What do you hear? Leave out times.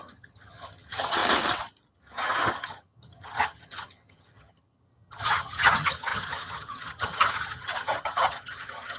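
Plastic cling film being pulled, stretched and crinkled over a stainless steel bowl, in irregular crackling bursts with short quiet pauses between them.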